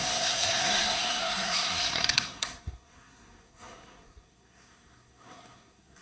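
Wooden door creaking on its hinges as it is pushed open, a loud wavering squeal that stops about two and a half seconds in.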